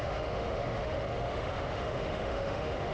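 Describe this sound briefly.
Harley-Davidson Pan America's V-twin engine running at a steady pace while the bike is ridden, with a constant low rumble of riding noise and no changes in revs.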